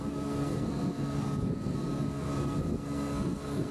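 An engine running steadily on a work boat's deck: an even, low hum with a faint, steady high whine above it.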